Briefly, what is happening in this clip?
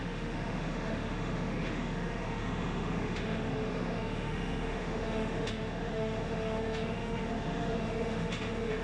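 Compact tractor's engine running steadily as it is driven along, with occasional short clanks and rattles.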